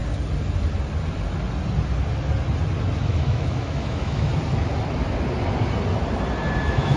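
City street traffic with an electric tram running in toward the stop: a steady low rumble of wheels and road noise, with a brief high whine about six and a half seconds in.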